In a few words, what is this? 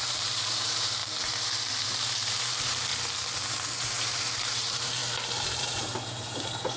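frying fish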